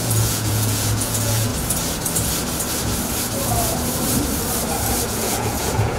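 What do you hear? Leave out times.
Chalkboard being wiped with a board eraser.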